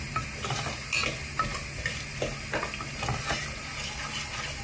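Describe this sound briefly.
Wooden spatula stirring soy sauce and sugar in a pot over medium heat, scraping and knocking against the pot while the sugar dissolves, over a faint sizzle from the hot sauce.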